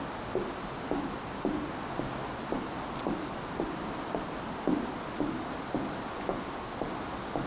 pedestrian bridge, river Mura, Graz - green boots on the pedestrian bridge across the river Mura